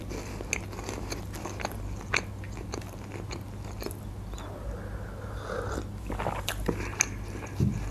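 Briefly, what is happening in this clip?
Close-miked chewing of fried pastry, with many small crunchy clicks and wet mouth sounds.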